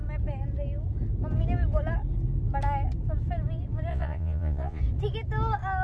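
A woman talking inside a moving car, over the steady low rumble of the car's cabin road and engine noise.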